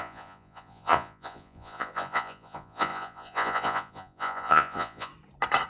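Hard translucent plastic stacking cups clattering and clicking against each other and the tabletop as they are stacked fast into pyramids. Two sets are handled at once, giving a quick, irregular run of light knocks.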